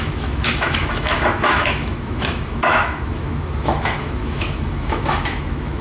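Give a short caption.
Deck of tarot cards being shuffled by hand.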